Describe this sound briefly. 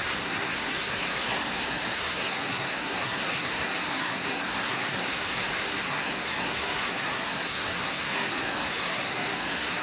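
Steady rush of white water at Brooks Falls on the Brooks River, an even, unbroken noise.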